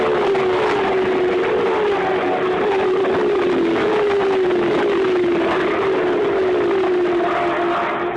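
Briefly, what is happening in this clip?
A pack of V8 Supercar racing cars' V8 engines running flat out past the fence one after another.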